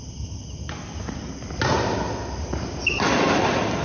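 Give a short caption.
Badminton rally in a large hall.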